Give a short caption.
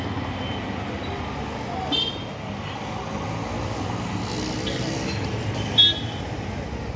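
Steady low rumble of road traffic, with a few short sharp clinks.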